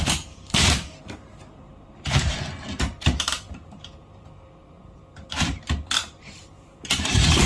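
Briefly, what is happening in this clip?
Olivetti Lettera 32 manual typewriter being typed on.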